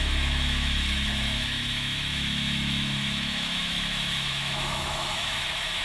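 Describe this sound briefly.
BMW K1200S inline-four engine with an Akrapovic slip-on exhaust running under way, heard from the rider's seat through steady wind noise.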